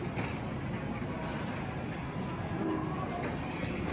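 Steady background din of a large indoor space, with a faint voice briefly about three seconds in.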